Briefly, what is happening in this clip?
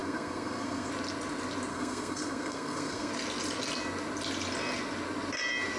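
Wet grains and liquid being stirred in a stainless steel bowl: scattered small wet clicks and scrapes.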